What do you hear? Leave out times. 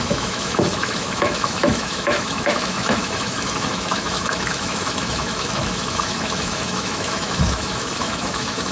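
Pot of rice with freshly added hot water sizzling on the stove.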